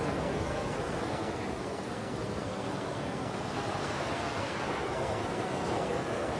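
Ocean surf washing on a shore, a steady, even rush with no single breaker standing out.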